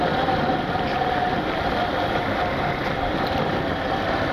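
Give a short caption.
Yamaha Factor 150 motorcycle's single-cylinder four-stroke engine running steadily while riding.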